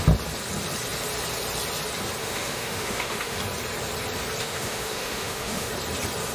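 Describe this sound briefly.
Chicken pieces frying in lard in a cast iron pan, a steady sizzle.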